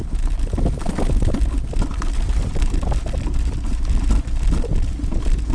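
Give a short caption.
Mountain bike rattling and knocking over a rough forest trail, with a steady low rumble of wind and jolting on a microphone that rides along at speed.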